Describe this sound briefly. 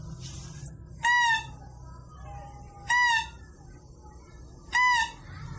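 Mouse-deer hunting lure call.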